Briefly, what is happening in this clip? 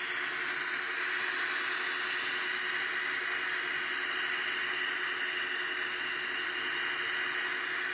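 SuperFlow flowbench running, drawing air through a cylinder head's intake port: a steady rushing roar of air with a constant hum from the bench motors.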